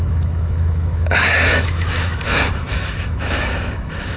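A man breathing hard in several heavy, gasping breaths while fighting a big fish on the line, with a low steady hum underneath that stops about halfway through.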